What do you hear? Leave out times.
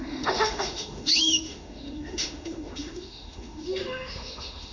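Small caged finches chirping.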